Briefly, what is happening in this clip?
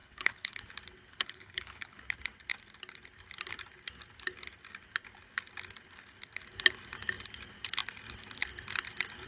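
Raindrops striking the microphone in a dense, irregular patter of small clicks during a scooter ride in the rain.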